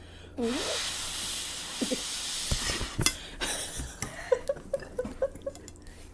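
Close-miked table sounds of people eating spaghetti: a long breathy hiss, then forks clicking against plates and a few low bumps about two and a half seconds in. Toward the end comes a quick run of short giggles.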